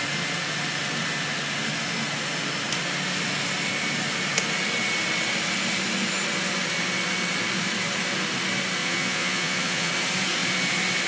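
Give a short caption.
Three Osterizer kitchen blenders running together on the 'whip' setting, a steady motor whine, whipping water-and-coolant-additive mixtures into foam.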